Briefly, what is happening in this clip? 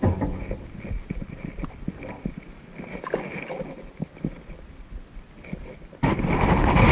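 Wind buffeting the microphone.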